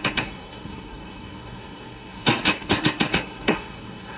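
Paintball markers firing in rapid bursts: a quick run of about four shots at the start, then a burst of about seven shots about two and a half seconds in.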